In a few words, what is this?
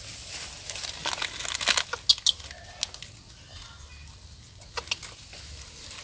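snack packet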